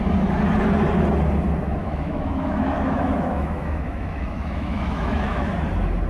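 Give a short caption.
Cars and trucks driving past one after another on a snow-covered road, the sound of engine and tyres on snow swelling and fading with each pass.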